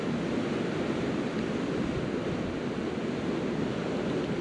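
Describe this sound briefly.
Creek water rushing steadily, a continuous even hiss of flowing current.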